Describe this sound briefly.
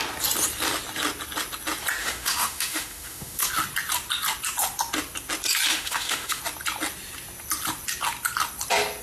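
Close-miked eating of small sea snails in chili: many sharp clicks of shells against teeth and spoon, chewing, and a few longer hissing sucks as the snail meat is drawn from the shells.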